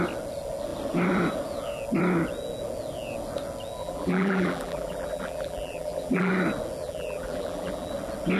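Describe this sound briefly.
Roe deer buck barking.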